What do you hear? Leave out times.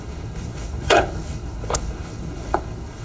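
Hand tools and a metal heat shield clinking and knocking while the shield is fitted over the starter motor.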